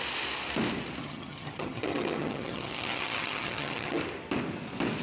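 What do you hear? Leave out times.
Fireworks display: aerial shells bursting in a string of sharp bangs at irregular intervals, about eight in all, over a steady hiss.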